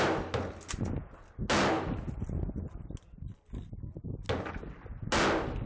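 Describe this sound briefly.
Gunfire at an outdoor range: about seven loud shots at irregular intervals with a few fainter ones between, each trailing off in a long echo.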